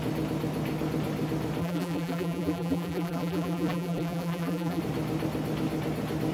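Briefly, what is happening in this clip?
Diesel engine of an Apolo passenger railcar running steadily as it rolls slowly toward the crossing.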